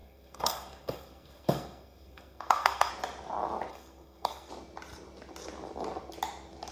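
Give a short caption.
Metal spoon clicking and scraping against a ceramic bowl as dry pancake mix is stirred.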